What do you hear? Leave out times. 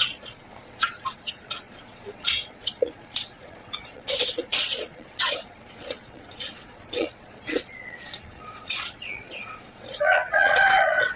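Close-up eating sounds of noodles being slurped and chewed, with many sharp mouth clicks and smacks and chopsticks and a spoon clinking against a glass bowl.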